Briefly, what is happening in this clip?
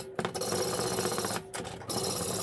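Hacksaw cutting through steel pipe: a steady rasp of back-and-forth strokes, broken by a few short pauses.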